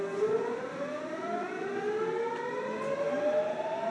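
Seoul Line 8 8000-series electric train accelerating away from a station: the traction motors and their inverter give a whine that holds one pitch, then about half a second in starts climbing steadily as several tones rising together, over the rumble of the running train.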